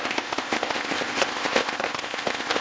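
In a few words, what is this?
rain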